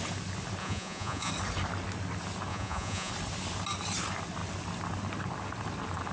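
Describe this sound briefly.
Metal spatula stirring and turning vegetables and meat in a stainless steel wok over high heat, with the food sizzling steadily.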